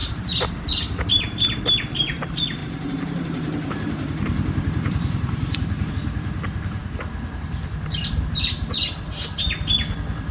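A bird calling in two quick runs of short, sharp chirping notes, about four a second. The first run comes at the start and the second about eight seconds in.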